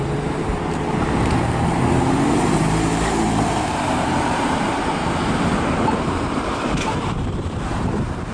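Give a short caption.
Passing road traffic: cars and trucks driving by on a busy street, engines pulling away and tyres on the pavement, a steady loud rush that rises and falls as vehicles pass.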